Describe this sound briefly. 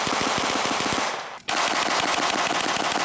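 Hand-cranked 9mm Gatling gun firing rapid full-metal-jacket rounds in long strings.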